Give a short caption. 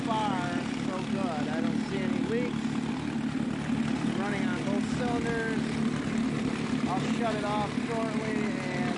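1957 West Bend 7.5 hp two-cylinder two-stroke outboard running steadily in a test tank. It has just been refitted with a new head gasket after two snapped head bolts were repaired, and is being run to check for water getting into the cylinders.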